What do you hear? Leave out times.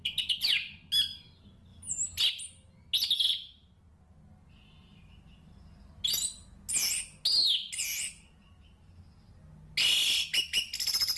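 Orange-headed thrush singing.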